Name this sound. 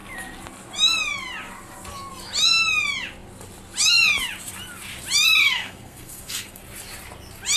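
kitten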